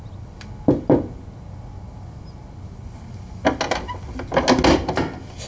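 Objects being handled against wood: two quick knocks about a second in, then a run of clattering knocks near the end, the loudest a single sharp knock about five seconds in.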